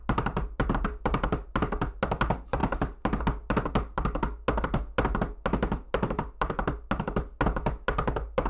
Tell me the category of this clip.
Sound effects > Animals